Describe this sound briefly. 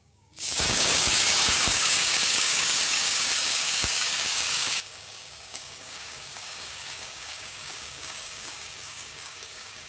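Wet onion, ginger, garlic and tomato masala paste dropped into hot mustard oil in a steel karai.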